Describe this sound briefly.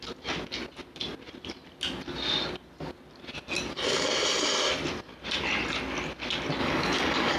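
Close-up eating sounds: chewing.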